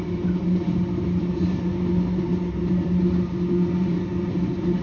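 GE AC44i diesel-electric locomotives running under power, a steady low engine drone with a fixed pitch.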